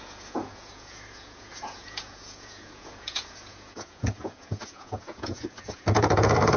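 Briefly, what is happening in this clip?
Metal parts of a 1948–50 German two-speed geared crank hand drill clicking and clattering as it is taken apart by hand.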